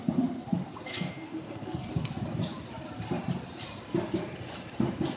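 A small crowd walking slowly: irregular footsteps and shuffling with faint, indistinct murmurs.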